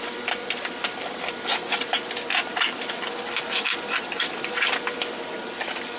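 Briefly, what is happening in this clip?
Irregular clicks, taps and light scrapes of hands and tools working a bicycle tire off its wheel rim, over a faint steady hum.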